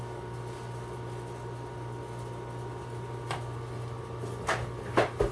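A steady low hum with room noise, and a few light clicks and knocks in the second half from pistol parts and tools being handled on the workbench.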